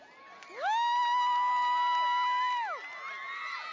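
A girl's long, high-pitched cheering yell, held steady for about two seconds before it drops away. Other girls cheer and shout around and after it.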